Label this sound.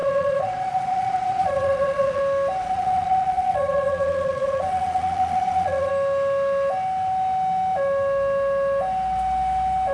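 level crossing alarm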